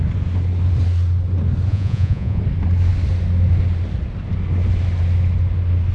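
Wind buffeting the microphone on a small boat at sea, over a steady low drone, with hissing washes of waves coming every second or so.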